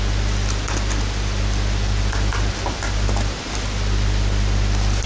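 A few scattered keystrokes on a computer keyboard, faint, over a steady low hum.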